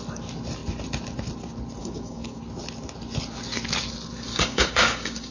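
Gloved hands handling trading cards and hard clear plastic card holders: faint rustling, then four sharp plastic clicks in the last second and a half.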